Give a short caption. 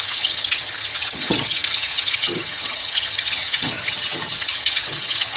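Breaded stuffed potato balls deep-frying in hot oil.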